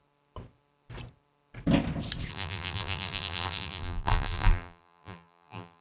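Hands rubbing together briskly for about three seconds, with a few sharper, louder strokes near the end. Short faint chewing sounds come before and after.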